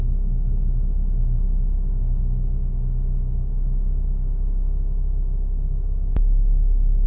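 BMW E92 idling, heard from inside the cabin: a steady low rumble. A single click comes about six seconds in, after which the rumble is slightly louder.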